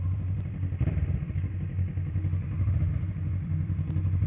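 Motorcycle engine running steadily while the bike is ridden at road speed, heard from the rider's seat as a steady low rumble.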